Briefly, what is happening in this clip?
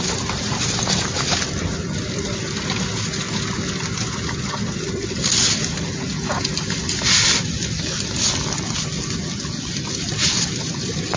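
A crowd of guinea pigs feeding on a pile of fresh grass and leaves: steady rustling and chewing, with scattered small crackles and ticks as they pull at the stems.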